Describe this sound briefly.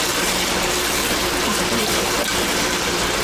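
Chicken and potato curry sizzling in a metal kadai while a metal spatula stirs it, with scattered clicks and scrapes of the spatula against the pan.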